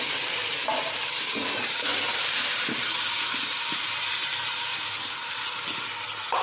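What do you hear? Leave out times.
Wet homemade butter spooned with a steel ladle into a hot steel pot, sizzling as it lands; the hiss slowly fades. The ladle scrapes and knocks against the bowl and pot.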